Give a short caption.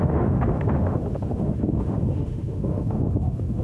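Wind buffeting the microphone in a steady low rumble, with faint voices underneath.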